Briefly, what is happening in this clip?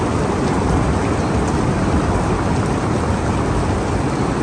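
Steady rain falling on the ground and surroundings, an even hiss of rainfall.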